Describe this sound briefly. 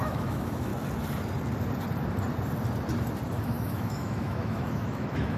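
Steady low background rumble of outdoor ambience, with faint scattered clicks and a few brief high chirps.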